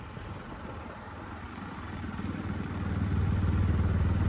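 A motor vehicle's engine running with a low, steady hum that gets louder over the last couple of seconds.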